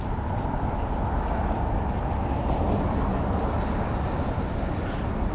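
Street traffic on a rain-wet road: a steady low rumble under a hiss, swelling a little as a vehicle goes by in the first half.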